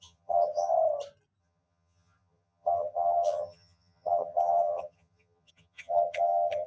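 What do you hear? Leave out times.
Spotted dove cooing.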